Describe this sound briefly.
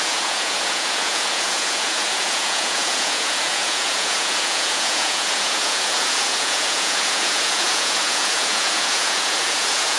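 Mountain river running over rocks.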